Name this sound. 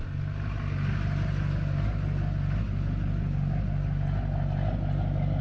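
truck engine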